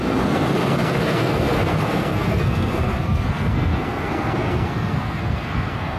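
Wooden roller coaster train running along its timber track, a steady rumbling clatter.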